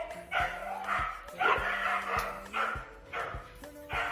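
Siberian huskies calling behind a wire pen gate, a string of about eight short pitched calls, one every half second or so.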